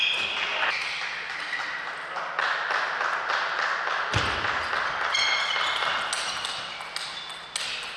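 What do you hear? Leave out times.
Table tennis ball struck back and forth: sharp clicks of the plastic ball off the bats and the table, over two rallies with a short break between them. Short high-pitched squeaks come in among the hits.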